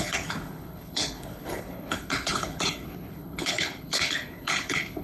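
Forks and spoons clinking and scraping against dinner plates while two people eat, in irregular, sharp clinks.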